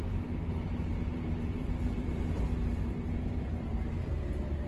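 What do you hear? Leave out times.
Scania K230UB city bus heard from inside the cabin: its rear-mounted Scania DC9 five-cylinder diesel and ZF Ecomat automatic gearbox running under way, a steady low drone with a tonal hum on top.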